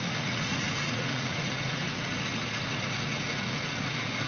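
Desktop balloon vaporizer's fan running steadily, blowing hot air through the herb chamber to fill the plastic bag with vapour: an even whir with a low hum beneath it.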